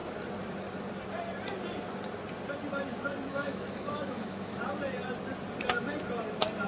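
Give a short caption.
A few faint, sharp clicks of small metal parts being handled as wrapped Kanthal coil leads are fitted into the posts of a rebuildable atomizer deck, over a low steady room hum.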